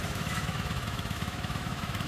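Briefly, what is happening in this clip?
Small engine of a walk-behind cultivator running steadily under load as it pulls a plastic mulch-laying attachment along the bed.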